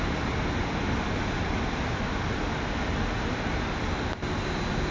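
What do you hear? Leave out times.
Steady din of bulk-cargo discharge machinery: ship's cranes and a quayside hopper handling raw sugar.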